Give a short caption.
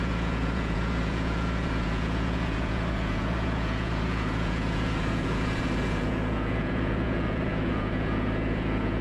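Kubota compact tractor's diesel engine running at a steady speed, a constant drone.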